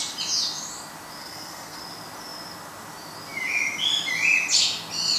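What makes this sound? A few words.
songbird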